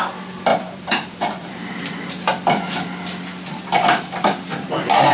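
A metal tool prying and scraping at the rusted-shut lid of an old paint can: a scatter of short clicks and scrapes, the loudest near the end. A faint steady hum runs underneath.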